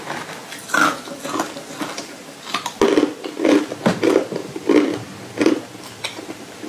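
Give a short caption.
Hard crushed ice being chewed close to the microphone.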